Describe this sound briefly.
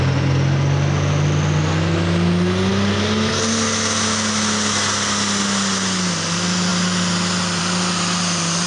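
Hot Farm class pulling tractor's turbocharged diesel engine at full throttle during a pull.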